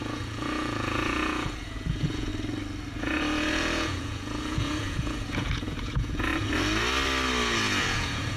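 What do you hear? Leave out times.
Small off-road vehicle engine under way, revving up and falling back again and again, with short irregular pops and clatter; the engine is misfiring.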